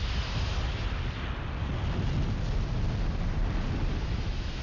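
A volcanic eruption: a continuous heavy rumble with a hiss over it, the hiss strongest in the first second.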